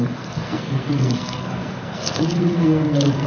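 Filleting knife slicing through a luderick's flesh along the backbone, soft and wet, with a few faint clicks. A man's voice hums briefly about two and a half seconds in.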